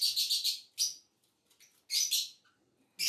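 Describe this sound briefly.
Pet cockatiels and lovebirds in an aviary calling in short, shrill bursts of chatter, about five of them with brief pauses between.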